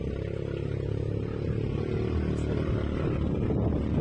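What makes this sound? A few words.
engine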